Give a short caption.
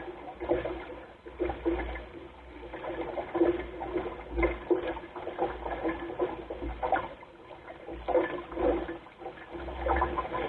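Water splashing and gurgling against the hull and rudder of a Goat Island Skiff under sail, an uneven wash of small splashes, with low rumbles of wind on the microphone.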